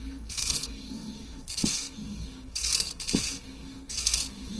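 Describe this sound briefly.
Small belt-driven pen plotter (midTbot, ESP32-controlled) drawing short strokes.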